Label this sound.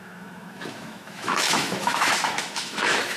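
footsteps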